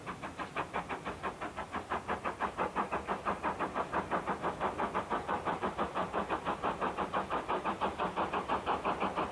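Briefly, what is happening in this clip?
GWR Modified Hall 4-6-0 steam locomotive 6989 working a train, its two-cylinder exhaust beats coming in a fast, even rhythm.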